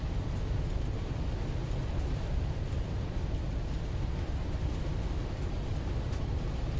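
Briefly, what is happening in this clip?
Steady deep drone inside the cab of an M62 diesel locomotive running light at speed: its two-stroke V12 diesel engine running, mixed with wheel and rail noise.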